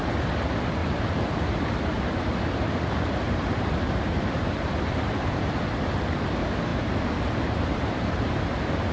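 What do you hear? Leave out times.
Mountain river rushing steadily over rocks in rapids, a loud, unbroken wash of white water.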